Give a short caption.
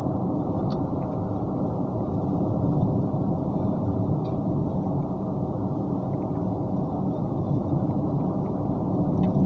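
Engine and road noise heard from inside a moving vehicle.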